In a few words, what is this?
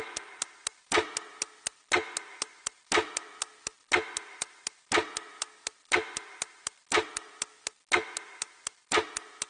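clock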